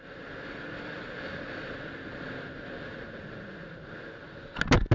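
Steady driving noise of a car in motion, heard from a dashboard camera inside the vehicle: an even rush of road, wind and engine sound. Near the end come a few loud, sharp knocks.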